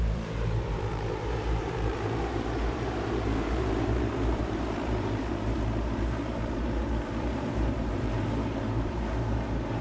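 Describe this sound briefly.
Electric multirotor VoloDrone heavy-lift drone's 18 rotors whirring in a steady, many-toned hum as it lifts off and flies.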